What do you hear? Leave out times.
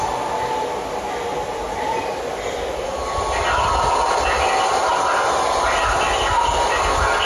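G-scale garden-railway model trains rolling over the track.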